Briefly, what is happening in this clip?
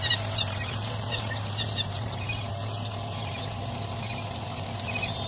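North Star ATV spot sprayer's 12-volt pump running steadily with a low hum while water sprays from the hose wand.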